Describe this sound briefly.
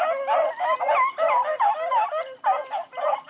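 A pack of beagles baying together, many voices overlapping with hardly a break, as they run a rabbit's scent trail.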